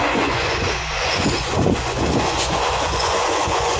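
Running noise of a moving Garib Rath Express passenger train, heard inside a 3AC coach near the vestibule: a steady rumble and rattle of the carriage, with a few knocks from the wheels and running gear about halfway through.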